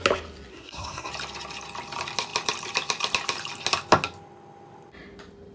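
Plastic spatula stirring a liquid yeast-and-egg mixture in a plastic bowl: a quick run of scraping clicks against the bowl for about three seconds, stopping with a knock about three and a half seconds in.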